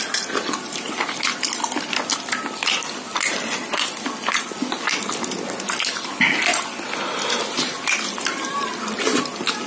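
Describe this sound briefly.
Close-up eating sounds.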